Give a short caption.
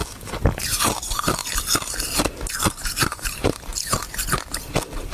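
Close-miked biting and chewing of a thin sheet of ice frozen with basil seeds: dense, continuous crunching and crackling.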